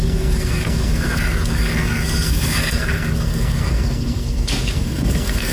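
Car engine running steadily with low road rumble.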